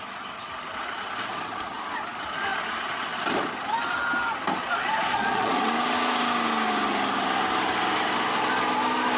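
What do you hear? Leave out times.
A stopped bus idling with a steady hum and a constant high hiss.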